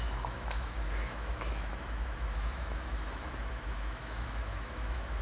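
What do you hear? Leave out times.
Steady high chirring of crickets over a low, constant rumbling hum of recording noise.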